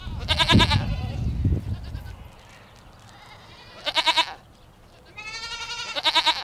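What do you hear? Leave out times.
Goats bleating: about ten separate quavering calls of differing pitch from several animals.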